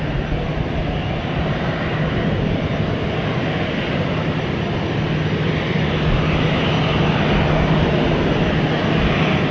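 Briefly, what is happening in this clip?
Airbus A320-214's CFM56-5B turbofan engines running at low thrust as the airliner taxis: a steady rush of engine noise over a constant low hum.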